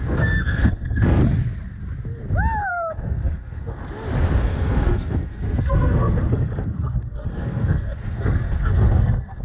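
Wind rushing over the ride-mounted camera's microphone as the reverse-bungee capsule swings through the air, a heavy rumble throughout. Over it the two girls shriek and laugh, with one long falling squeal about two and a half seconds in.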